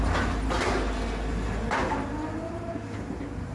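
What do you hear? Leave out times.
Excavator fitted with a demolition grapple tearing apart a scrapped vehicle: the diesel engine and hydraulics run with a steady low hum under repeated crunching, clanking and scraping of sheet metal.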